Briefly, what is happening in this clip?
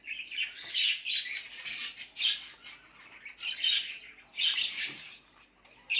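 Budgerigar calls.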